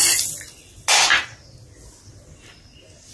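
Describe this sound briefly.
Small plastic beads tipped out of a glass bowl, clattering and scattering across a wooden tabletop, in two pours.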